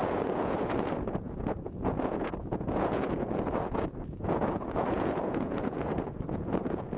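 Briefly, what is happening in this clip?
Wind buffeting the microphone of a camera riding on a moving mountain bike, a loud steady rumble broken by frequent short irregular jolts from the rough dirt track.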